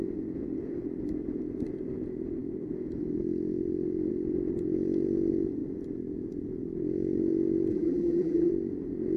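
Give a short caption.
Motorcycle engine running at road speed, heard from the bike itself, its pitch dipping and picking up again several times as the throttle is eased and reopened.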